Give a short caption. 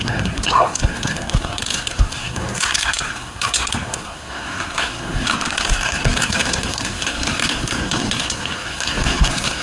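Paintball field sounds over wind noise: distant players shouting, and scattered sharp pops of paintball markers firing and balls striking.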